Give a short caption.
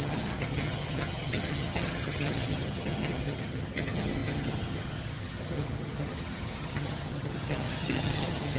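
Freight train cars rolling past, their wheels clicking and clattering over rail joints over a continuous low rumble.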